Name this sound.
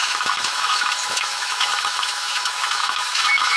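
pliers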